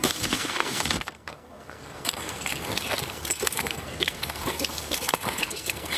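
Rake scratching through loose, dry garden soil, a dense gritty crackle of stroke after stroke, with a short pause about a second in.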